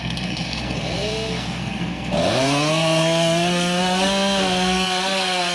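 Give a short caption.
Two-stroke chainsaw blipped a few times.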